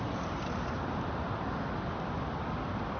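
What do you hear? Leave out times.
Steady rainy city ambience: a continuous wash of traffic noise mixed with rain, with faint scattered ticks.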